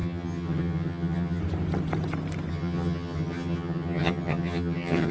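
A goat nibbling and chewing from a hand close to the microphone, with a few crisp crunches in the second half. Under it runs a steady low drone.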